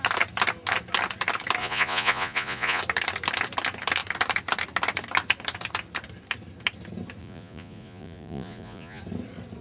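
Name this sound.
applause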